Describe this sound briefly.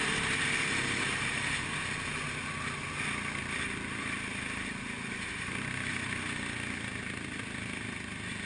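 Motorcycles riding in a large group, sportbikes and dirt bikes, heard from a moving bike: a steady roar of engines and road noise.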